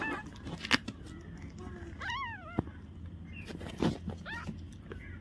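Young kitten mewing: four high, thin mews that rise and fall in pitch, the longest about two seconds in, with a couple of soft knocks between them.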